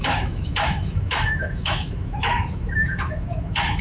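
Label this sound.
ticking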